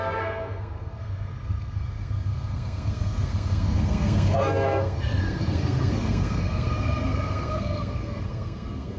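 Norfolk Southern freight train with three diesel locomotives approaching and passing close by. The locomotive's air horn sounds a chord that ends about half a second in, then gives one short blast about halfway through as the lead engine goes by. Under the horn are the engines' low rumble and the rolling of the container cars on the rails.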